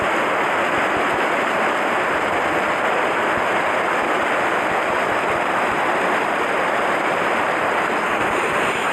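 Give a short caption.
A mountain stream rushing over rocks in a small cascade: a steady rush of white water.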